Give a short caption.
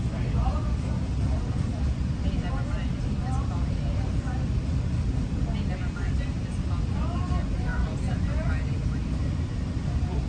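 Steady low rumble of a Rail Runner commuter train moving along the track, heard from inside the passenger coach. Indistinct voices of people talking sound faintly over it.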